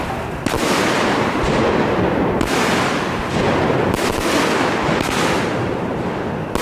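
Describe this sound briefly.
A 19-shot, 350-gram consumer firework cake firing shot after shot.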